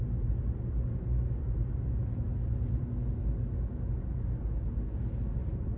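Steady low engine and road rumble inside a moving car's cabin, with the windscreen demister fan blowing.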